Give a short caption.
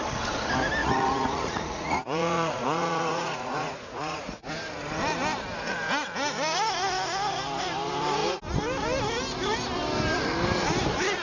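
Brushless electric motor and drivetrain of an HPI Bullet ST Flux RC stadium truck whining, its pitch rising and falling over and over as the throttle is worked.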